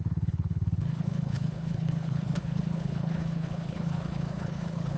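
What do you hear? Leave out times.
Engine running with a steady, rapid pulsing beat.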